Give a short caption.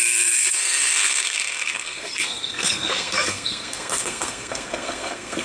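Hand-tool work on an old diesel engine's metal tank.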